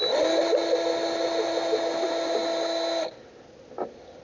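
Power drill running free at a steady speed: it spins back up just after the start, whines steadily for about three seconds, then stops abruptly. A single light knock follows near the end.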